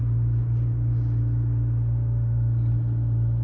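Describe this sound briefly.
Excavator's diesel engine running steadily with a deep, even hum, heard from inside the cab as it works loading soil.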